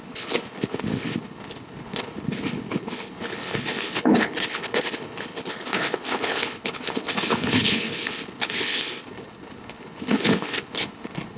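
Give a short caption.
A sheet of paper being folded and creased by hand: irregular crinkling and rustling with short, sharp crackles as the folds are pressed down.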